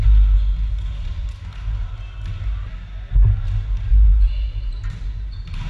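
Volleyball rally in a gym: the ball is struck by players' hands and forearms in a few dull thuds, the loudest about three seconds in, with players' voices in the echoing hall.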